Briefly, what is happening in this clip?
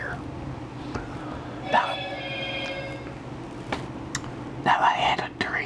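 Close-miked chewing and crunching of chips.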